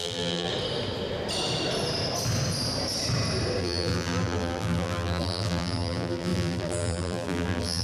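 Basketball game in play: the ball bouncing on the court, sneakers giving short high squeaks, and players' voices.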